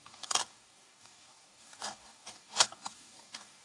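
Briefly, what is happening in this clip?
Plastic clicks and rustling as a Video8 cassette is put into a Sony Video Walkman's tape mechanism and the cassette compartment is pressed shut.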